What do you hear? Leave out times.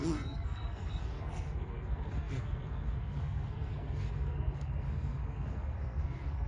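Steady low rumbling background noise, with a few faint short high chirps like birds.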